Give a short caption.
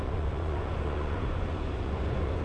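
Motor scooter being ridden along a road: steady engine and road noise with a heavy low rumble throughout.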